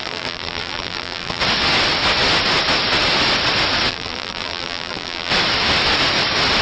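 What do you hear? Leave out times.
Loud, steady static hiss like white noise, unchanging throughout, with nothing else heard through it.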